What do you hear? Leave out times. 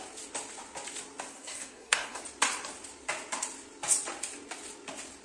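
A hand-held grout scraper is drawn and tapped over ceramic floor tiles, working grout into the joints.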